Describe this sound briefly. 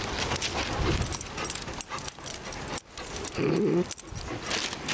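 Dogs play-wrestling at close range: a stream of scuffling clicks and jingles.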